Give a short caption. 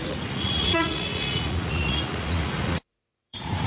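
City road traffic.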